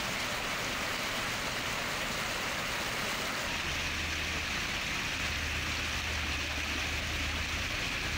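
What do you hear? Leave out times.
Steady rush of water flowing and splashing in a fountain.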